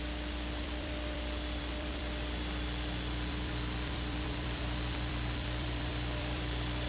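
Steady hiss with a low electrical hum and a faint high whine, unchanging throughout: the noise floor of an old off-air videotape recording, with no other sound.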